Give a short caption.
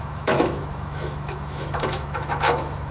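Clicks and knocks of metal fittings as a portable satellite dish and its tripod mount are assembled and aimed by hand.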